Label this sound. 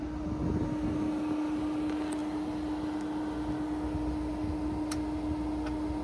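train machinery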